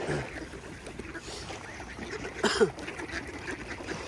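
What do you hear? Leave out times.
A large flock of ducks quacking continuously, mixed with some honking calls.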